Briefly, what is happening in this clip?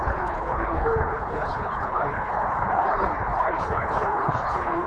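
Indistinct voices under a constant rushing noise.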